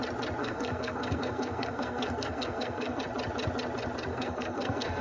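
Janome Memory Craft home sewing machine stitching steadily, its motor humming under a rapid, even needle rhythm, as a quilt is moved along a ruler in free-motion ruler work.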